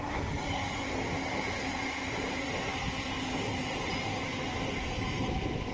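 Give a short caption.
Electric multiple-unit passenger train running past close by on the near platform track.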